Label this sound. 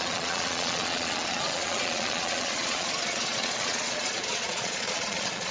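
car engine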